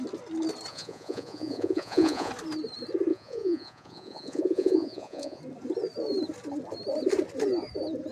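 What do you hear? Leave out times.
Domestic pigeons cooing over and over.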